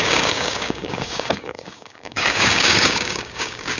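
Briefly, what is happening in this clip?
Red tissue paper crinkling and rustling in three bursts as it is pulled out of a paper gift bag by hand.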